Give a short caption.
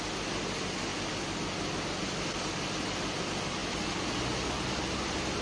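Steady rush of water: a high-pressure hose jet blasting into a pile of sand in a barge hold, washing it into slurry that churns around a suction pipe's intake.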